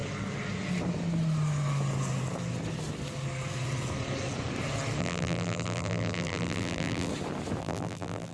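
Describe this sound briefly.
Race cars running past on a wet track, their engine notes falling in pitch as they go by, in two waves.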